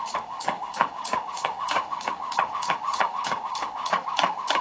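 Jump rope turning steadily, slapping the ground about three times a second, over a continuous wavering whir.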